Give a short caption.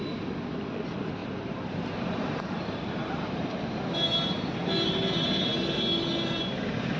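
Road traffic noise.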